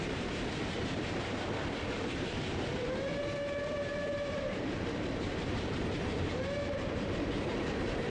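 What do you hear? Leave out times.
Reading & Northern 2102's steam whistle sounding in the distance in the grade-crossing pattern.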